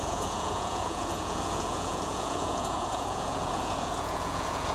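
Engine of a tracked rice-hauling carrier loaded with sacks of rice, running steadily as it crawls out of the field.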